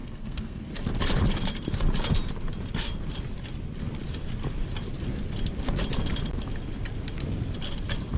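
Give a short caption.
Mountain bike riding along a dirt trail: tyres rolling and the bike's chain and parts rattling, with several louder jolts over bumps.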